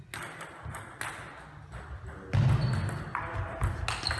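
Table tennis rally: the ball clicking sharply off rackets and table about five times, roughly once a second, with a heavier thud about two seconds in.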